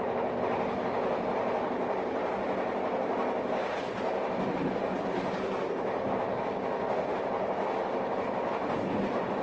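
Express passenger train running at speed, heard from an open door or window of its coach: a steady, loud rumble of steel wheels on the rails and rushing air, with irregular clatter from the wheels over the track.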